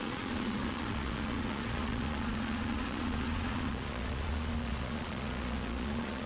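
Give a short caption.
Steady hum and hiss of an electric shop fan running.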